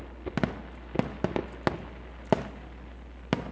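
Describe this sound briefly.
Aerial firework shells bursting in quick succession.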